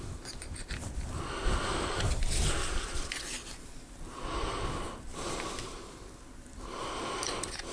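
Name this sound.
breathing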